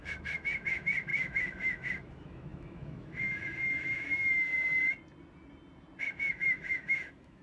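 A man whistling into a telephone mouthpiece. He gives a quick run of pulsed whistles, about four or five a second, then a long steady note, then a shorter pulsed run, and a second long note near the end.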